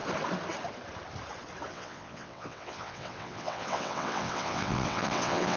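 Sea water washing and splashing over shore rocks, with wind noise on the microphone, growing louder in the last couple of seconds.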